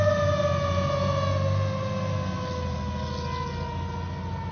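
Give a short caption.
A fire engine's Federal Q mechanical siren winding down, its single wail falling steadily and slowly in pitch.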